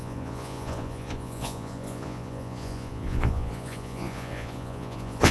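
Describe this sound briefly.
Wooden gooseberry cutter.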